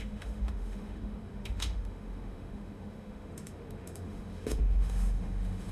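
Scattered sharp clicks of a computer mouse and keyboard, some singly and some in quick pairs, with a dull low thump about four and a half seconds in that is the loudest sound.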